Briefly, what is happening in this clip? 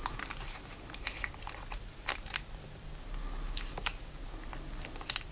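Construction tape being pulled off the roll and wrapped around beaded wire branches: quiet scattered clicks and rustles of handling.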